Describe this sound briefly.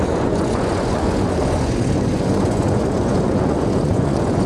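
RV-6's four-cylinder Lycoming IO-320 engine and propeller running steadily as the light airplane taxis.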